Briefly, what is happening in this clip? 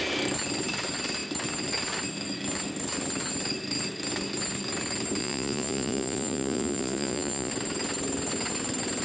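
Corded electric demolition hammer (rotomartillo) with a chisel bit, hammering continuously against the wall of a plastic manhole cone in an impact-resistance test.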